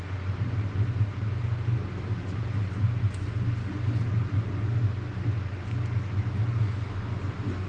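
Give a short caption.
Steady low rumbling hum, with a few faint small clicks.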